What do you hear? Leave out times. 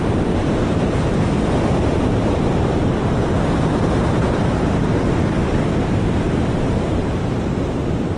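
Ocean waves breaking.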